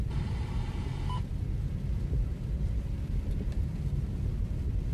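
Steady low rumble of a car driving on a wet road, heard inside the cabin. About a third of a second in, a second-long burst of radio static ends with a short beep as the car radio is switched to FM2.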